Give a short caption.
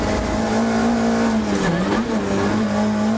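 Renault Clio Group A rally car's four-cylinder engine, heard onboard at racing speed.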